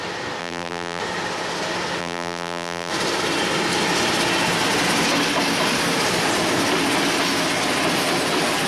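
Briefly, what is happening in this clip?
MLW diesel locomotive approaching and passing close.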